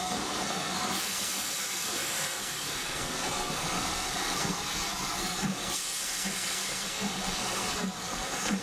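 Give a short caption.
Steam locomotives hissing: a loud, steady hiss of escaping steam.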